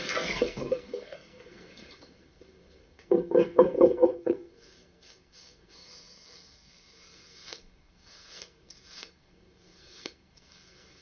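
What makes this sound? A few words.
razor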